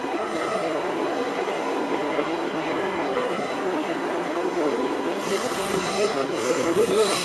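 R142A subway car running through a tunnel, heard from inside the car: a steady rumble and hiss. About halfway through, thin squealing tones from the wheels come in and grow stronger toward the end as the train takes the tight turnaround loop.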